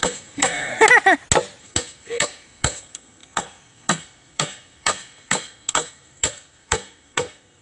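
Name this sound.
machete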